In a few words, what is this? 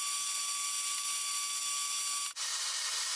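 hiss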